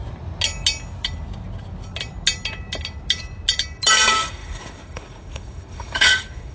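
Chrome air cleaner lid and its wing nut being worked by hand: a series of light metallic clicks and clinks that ring briefly, with two louder clanks about four and six seconds in.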